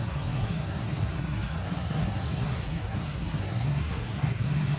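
Steady outdoor background noise: a low rumble under a thin high-pitched tone that gives a short rising chirp about every two seconds.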